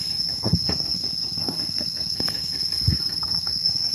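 A steady, high-pitched drone of insects, with soft footsteps squelching on a muddy track, two of them heavier thuds about a second in and about three seconds in.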